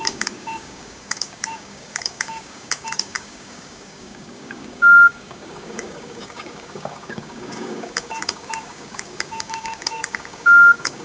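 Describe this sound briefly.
Nokia 2760 keypad tones as its buttons are pressed through the menus: a faint run of short beeps with soft key clicks.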